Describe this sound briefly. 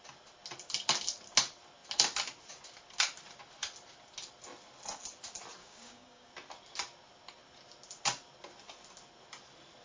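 Small screwdriver clicking and tapping against the plastic and metal of an Asus K53S laptop's keyboard deck as it is taken apart: scattered sharp clicks at an uneven pace.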